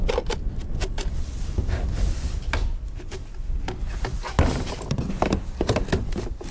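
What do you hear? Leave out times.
Plastic rain-gutter downpipe and elbow being handled and pushed into the fill opening of a plastic IBC water tank: irregular knocks and scrapes of plastic on plastic. Underneath runs a steady low rumble of wind on the microphone.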